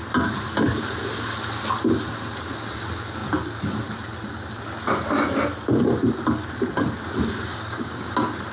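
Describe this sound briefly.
Onions and tomatoes frying in oil in a metal pressure-cooker pot, sizzling steadily, while a wooden spatula stirs them and knocks and scrapes against the pot.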